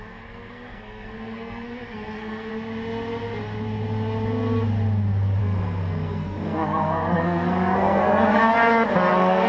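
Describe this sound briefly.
Two-stroke 125 cc KZ shifter kart engines at high revs, their pitch repeatedly rising and falling through gear changes and corners.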